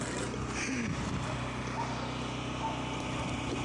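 A small engine running steadily, with a short laugh about a second in.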